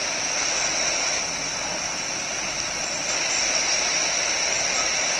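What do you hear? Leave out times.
Steady rushing whoosh of a huge flock of common starlings' wings, a murmuration in flight.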